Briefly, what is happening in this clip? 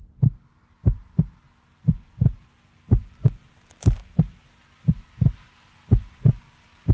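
Heartbeat sound.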